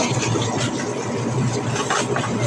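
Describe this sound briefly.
Food sizzling in a frying pan with scattered pops and crackles, and a wooden spatula knocking and scraping against the pan as it is stirred, over a low steady hum.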